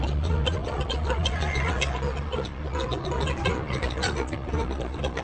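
Chickens clucking softly amid irregular light clicking and tapping, over a low steady hum.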